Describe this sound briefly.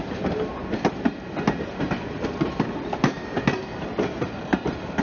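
Railroad passenger coaches rolling past, their steel wheels clicking rapidly and unevenly over rail joints above a steady rumble.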